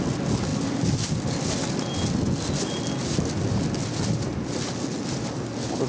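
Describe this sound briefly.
Steady hiss and hum right beside an electric train standing at a station platform, its underfloor equipment and fans running.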